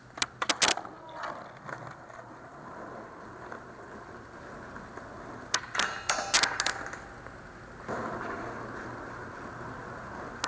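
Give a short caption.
Skateboard wheels rolling on asphalt, broken by repeated sharp clacks as the board pops, lands and its trucks strike and grind a low metal flat bar, attempt after attempt. A steady low hum runs underneath.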